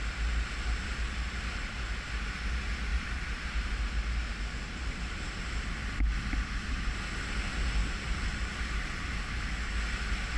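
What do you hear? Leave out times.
Airflow rushing over the camera's microphone in flight: a steady wind noise with a heavy low rumble.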